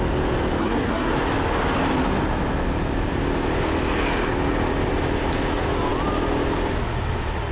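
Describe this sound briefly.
Motorbike engine running while riding along a road.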